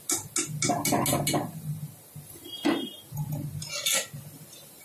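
A wire-mesh frying skimmer clinks and scrapes against an aluminium kadhai as fried pakoras are lifted out of the oil. A quick cluster of metal clinks comes in the first second and a half, then one ringing clink about 3 s in and a few more near 4 s.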